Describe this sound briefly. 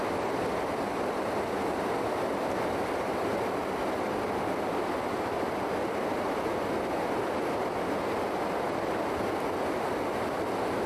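Steady rushing of a fast river running over rocks and rapids.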